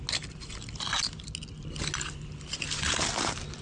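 Scattered crunches and clinks of broken glass and rubble being shifted, a few sharp ones spread through the first two seconds and a denser cluster about three seconds in.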